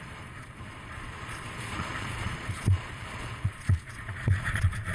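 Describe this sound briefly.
Snowboard riding down powder snow, heard from a camera on the rider: a steady rush of snow and wind with a low rumble, broken by several sharp knocks.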